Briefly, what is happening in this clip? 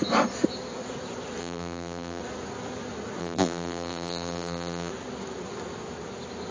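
Honeybees humming steadily over an open hive.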